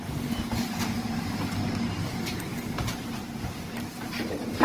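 Steady hum of a stationary tram's onboard equipment heard inside the car, with a few faint knocks and one sharper knock near the end.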